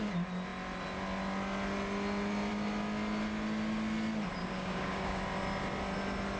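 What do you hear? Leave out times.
Fun Cup race car's engine heard from inside the cockpit, accelerating hard.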